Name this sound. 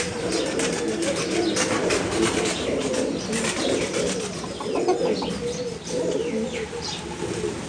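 birds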